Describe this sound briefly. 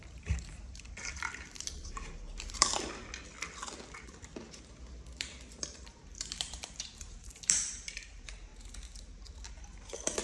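Small monkeys chewing crunchy snack rings and bread, with irregular short crunches and mouth clicks.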